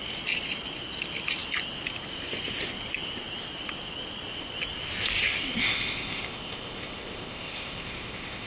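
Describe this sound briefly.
Kayak paddle dipping and dripping, with water patter, splashes and small knocks against the hull, over a steady high-pitched chorus in the background.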